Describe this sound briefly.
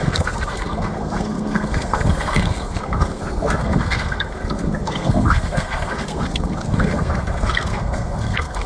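Lake water lapping and trickling against the hull of a moving canoe, with many small splashes and drips.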